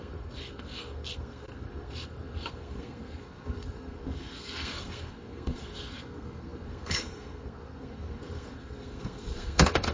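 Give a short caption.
Hand tools and small metal parts being handled in a workshop: a run of light clicks, taps and rubbing.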